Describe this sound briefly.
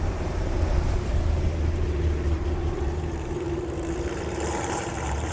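Muscle car V8 engine rumbling.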